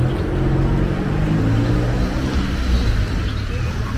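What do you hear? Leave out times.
Town-street traffic.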